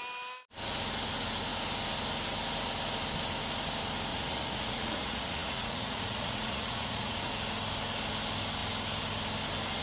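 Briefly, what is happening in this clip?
1962 VW single-cab truck's engine idling steadily while it warms up.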